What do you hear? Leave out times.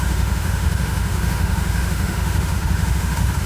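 Motorcycle engine idling steadily while stopped at a light.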